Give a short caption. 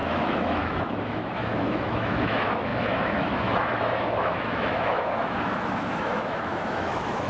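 Jet airliner coming in to land.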